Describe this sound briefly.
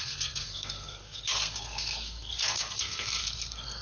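Dry seed pods of a garden plant bursting open and flinging their seeds onto a corrugated metal roof sheet: irregular sharp cracks and ticks.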